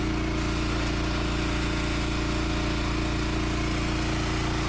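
Gas-engine pressure washer, a 4000 PSI unit, running at a steady speed with an even, unchanging drone.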